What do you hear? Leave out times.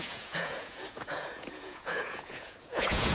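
People running hard through forest, their feet crashing and snapping through dry undergrowth, with panting and shouting voices.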